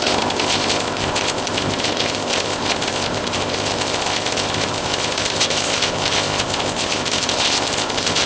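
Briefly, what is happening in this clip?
Rain hitting a car's windscreen and roof, heard from inside the cabin while driving, over the steady hum of road noise.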